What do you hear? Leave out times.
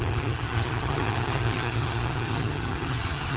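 Airbus A330 airliner's twin jet engines at take-off power during the take-off roll: a steady loud roar with a heavy low rumble.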